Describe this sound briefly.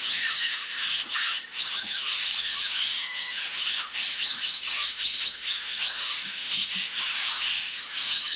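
A flock of orange-cheeked parrots calling: a dense, continuous chatter of many short, overlapping squawks and chirps.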